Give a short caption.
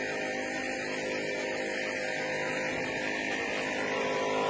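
Outboard motor of an inflatable boat running steadily under way at sea, with water and wind noise around it.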